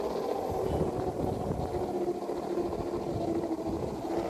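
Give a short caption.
Skateboard wheels rolling on a concrete road: a steady rumble with a humming tone that slowly drops in pitch.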